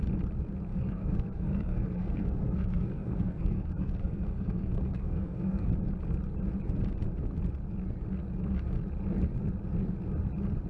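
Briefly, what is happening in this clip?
Steady low rumble of wind and road vibration on a bicycle-mounted camera's microphone as the bike climbs slowly, at about 9 mph, on tarmac.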